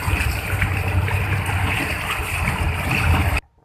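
Water rushing and splashing along the hull of a moving motorboat, over the steady low hum of its engine. The sound cuts off suddenly about three and a half seconds in.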